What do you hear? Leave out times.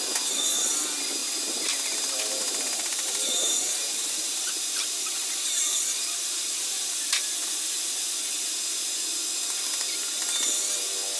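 A handheld power tool runs in several short bursts, spinning up and down, among workshop clatter.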